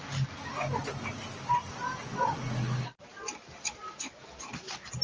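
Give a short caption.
Organza being handled and cut with fabric scissors on a cutting table: a long run of small clicks, snips and rustles.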